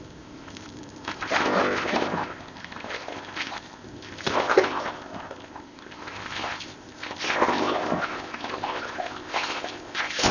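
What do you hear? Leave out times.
Canoe paddle strokes in shallow water thick with lily pads and grasses.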